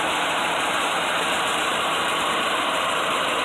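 Engine of a 1981 Quicksilver weight-shift ultralight running steadily and loudly.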